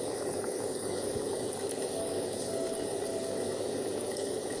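Hot oil bubbling and sizzling steadily around an oat-coated banana fritter as it deep-fries, with faint scattered crackles.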